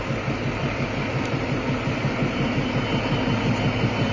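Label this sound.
diesel train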